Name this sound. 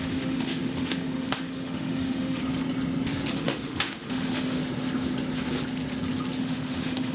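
pouring seeds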